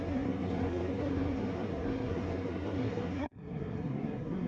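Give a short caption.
Steady engine hum and road noise of a moving car, heard from inside the cabin.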